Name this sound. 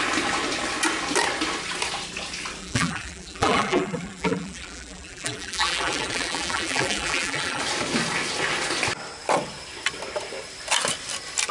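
water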